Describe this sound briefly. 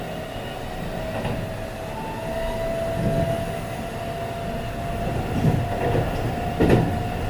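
Kintetsu 22000 series ACE electric train running, heard from inside the car's vestibule: steady rumble of wheels on rail.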